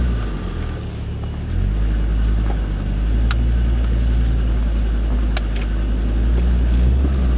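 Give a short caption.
Off-road 4x4's engine pulling at low revs, heard from inside the cab.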